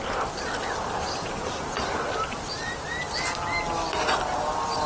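Birds calling in short, curved chirps, over and over, with a few sharp clicks about two and four seconds in.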